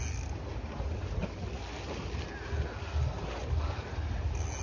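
Wind buffeting the microphone on a boat at sea, a heavy uneven rumble over a steady rush of water, with two brief hissy flares, one at the start and one near the end.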